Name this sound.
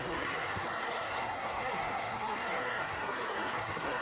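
train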